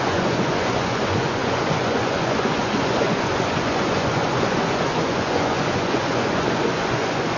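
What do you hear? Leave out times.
Water falling underground at a rapid rate.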